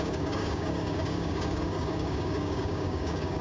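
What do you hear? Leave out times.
Dirt late model race car's V8 engine running steadily, heard on the in-car camera.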